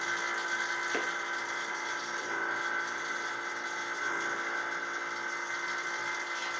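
Electric AC vacuum pump running with a steady hum and whine while it evacuates a car's air-conditioning system through a manifold gauge set. A couple of faint knocks come about a second and a half and nearly two and a half seconds in.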